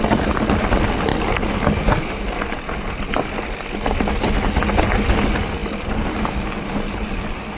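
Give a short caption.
Mountain bike ridden over a rocky dirt trail: tyres crunching over loose stones, with frequent clicks, knocks and rattles from rocks and the bike, over a low rumble.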